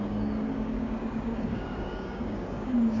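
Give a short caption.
iDraw 2.0 pen plotter's stepper motors whining as they drive the pen carriage along each line.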